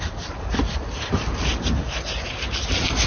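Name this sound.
hand rubbing wool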